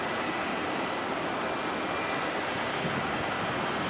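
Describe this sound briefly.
Jet engines of an Air China Boeing 777-300ER on final approach to landing.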